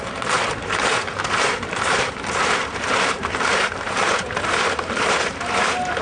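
Many guardsmen's boots crunching on gravel in step as a marching band marches, about two steps a second in an even rhythm.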